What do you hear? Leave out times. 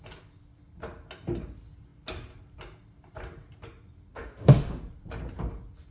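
Trolley jack being worked under a heavy steel Kwikee RV entry-step slide as it is raised and eased into the chassis: irregular clicks, scrapes and metal knocks.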